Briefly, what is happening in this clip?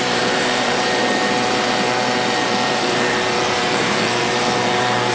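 Stihl handheld leaf blower running at full speed, a steady whine over a low hum, blowing debris off a lawn mower.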